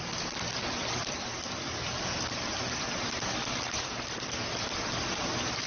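Wontons deep-frying in hot oil in an electric skillet: a steady sizzle of many small crackles, with one sharp tap near the end.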